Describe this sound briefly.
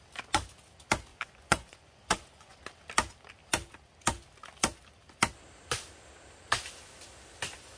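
A machete chopping into a standing green bamboo stalk.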